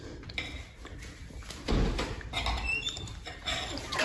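Metal spatula scraping and tapping on a plate while lifting a small cake square, with light clicks, faint squeaks and one louder knock about two seconds in.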